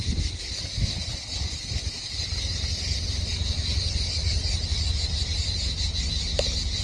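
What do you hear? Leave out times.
Steady, high-pitched chorus of insects chirring in dry summer scrubland.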